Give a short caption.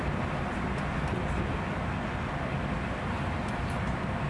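Kitakyushu Monorail train running between stations: a steady low rumble of its rubber tyres and drive on the concrete track beam.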